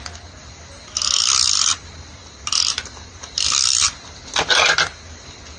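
Paper rustling and rubbing as a strip of printed paper is handled and pressed down onto a journal page: five short scratchy strokes, the last one the loudest with sharp crackles.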